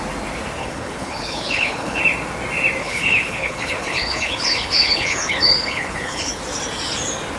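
Small birds chirping over a steady outdoor background hiss. A run of short repeated notes, about two a second, starts about one and a half seconds in, followed by higher, quicker chirps that stop near the end.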